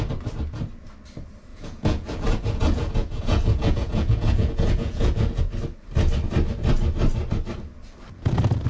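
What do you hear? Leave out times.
Hand drywall jab saw cutting through water-damaged drywall in quick, uneven back-and-forth strokes, with a few short pauses.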